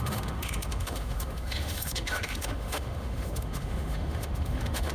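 Steel gears of a truck gearbox's gear cluster clinking and ringing against each other and the steel tray as the cluster is handled and stood upright, with sharp metallic clicks about a second in and again about three seconds in. A steady low rumble runs underneath.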